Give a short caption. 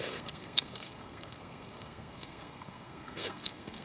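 A person eating soft food by mouth.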